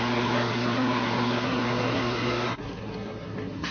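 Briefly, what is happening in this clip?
Small boat's outboard motor running under way, steady, with rushing water noise.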